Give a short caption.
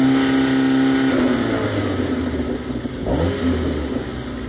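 A 2021 Jeep Renegade's four-cylinder engine is cold-started.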